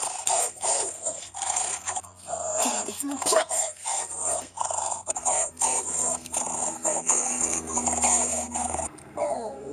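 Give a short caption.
Dogs snarling and growling in a fight, a fast run of short snarls.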